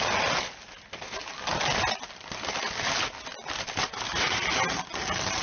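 Coated tissue paper crinkling and rustling as it is handled, in several irregular bursts.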